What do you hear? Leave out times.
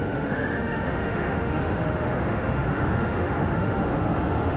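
Jet airliner engines running with a steady roar and a thin whine.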